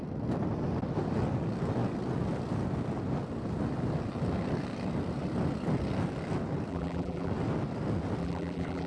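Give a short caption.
Mud motor engine on a jon boat running, driving the boat through shallow water and onto a mud flat.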